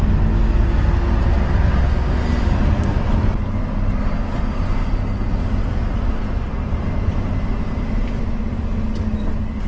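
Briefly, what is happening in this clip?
Dennis Eagle Elite refuse truck's diesel engine and cab noise heard from inside the cab while driving.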